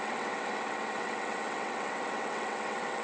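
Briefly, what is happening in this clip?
Light single-engine airplane's piston engine and propeller running at a steady pitch, heard inside the cockpit as a constant drone with a hiss of airflow.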